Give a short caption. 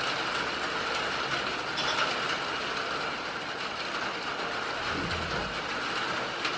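Goats bleating.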